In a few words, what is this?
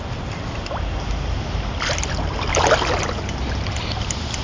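fish splashing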